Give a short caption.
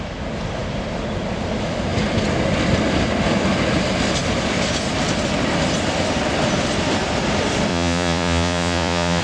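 Freight train approaching and passing close by.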